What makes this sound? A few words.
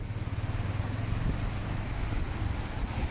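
river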